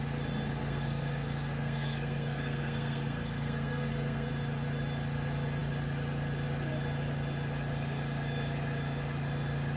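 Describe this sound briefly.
Motorized mast-climbing scaffold platform running: a steady low motor drone.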